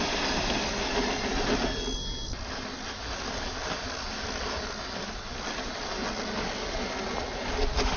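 Mammotion Yuka 2000 robot lawnmower running steadily, its electric blade and drive motors whirring as it cuts thick, long grass along the lawn's perimeter.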